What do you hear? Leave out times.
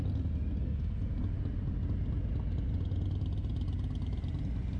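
Harley-Davidson Road King's Milwaukee-Eight 107 (1745 cc) V-twin running under way, heard from the rider's seat. Its note rises and falls with the throttle.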